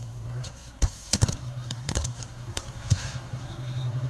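Irregular clicks of a computer keyboard and mouse, about a dozen scattered keystrokes and button presses, over a low steady hum.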